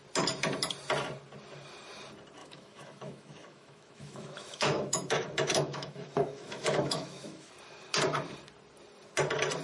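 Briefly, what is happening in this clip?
A hand tool working loose the coupling nut of a toilet's water supply line: irregular metal clicks, knocks and scraping, in uneven clusters.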